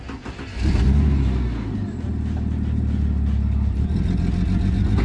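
Ford Falcon car engine starting about half a second in, then settling into a steady run.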